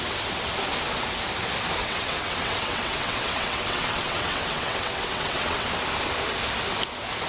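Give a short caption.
Water falling down a stone wall waterfall: a loud, steady rush of splashing water.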